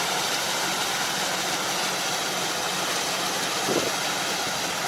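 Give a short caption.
Farm tractor's diesel engine running steadily while pulling a rotary puddling harrow through a flooded rice paddy, slowly fading as it moves away.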